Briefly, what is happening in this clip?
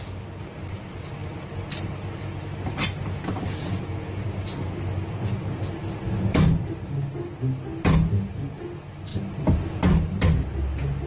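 Garlic skins crackling faintly as cloves are peeled by hand.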